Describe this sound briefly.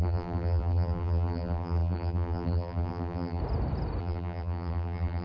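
Night ambience: a steady low rumble with insects chirping in a fast, even pulse.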